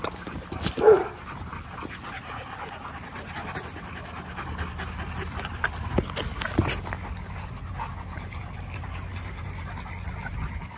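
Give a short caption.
XL American Bully puppies panting and moving about on grass, with a low steady hum underneath.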